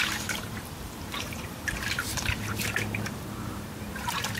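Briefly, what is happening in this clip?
A boxer dog wading and splashing in the shallow water of an inflatable paddling pool, nosing after fish.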